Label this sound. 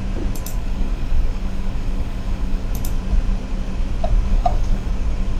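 computer mouse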